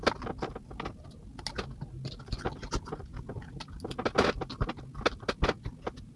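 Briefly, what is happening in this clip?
Spoon stirring and scraping through a thick brown sugar and coconut oil paste in a glass jar: a run of irregular quick scrapes and clicks.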